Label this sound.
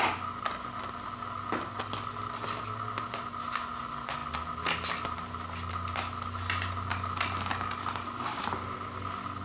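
Blu-ray case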